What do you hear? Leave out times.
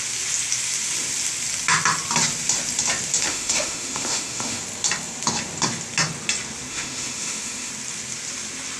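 Garlic, onion, curry leaves and chilies sizzling in hot oil in a wok, with a ladle scraping and clacking against the pan as they are stirred.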